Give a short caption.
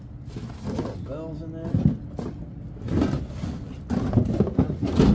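Cardboard boxes and crumpled newspaper packing being handled and unwrapped, with rustling, crinkling and knocks of things being moved. Short stretches of indistinct talk come and go.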